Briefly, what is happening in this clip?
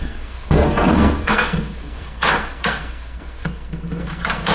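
A string of sharp knocks and thuds with clatter in between, from a tool bucket and hand tools being set down and handled at the foot of an apartment door.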